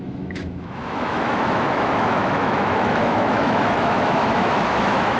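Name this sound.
street noise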